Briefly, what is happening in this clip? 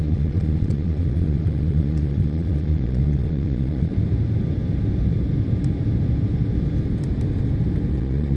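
Jet airliner cabin noise during the climb after takeoff: a steady low rumble of the engines and rushing air, heard from inside the cabin at a window seat, with a faint hum of steady tones above it.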